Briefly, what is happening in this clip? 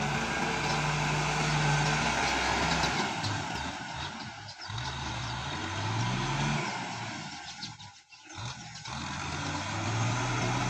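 Kubota M6040SU tractor's diesel engine running under load while plowing, its pitch wavering up and down as the load changes.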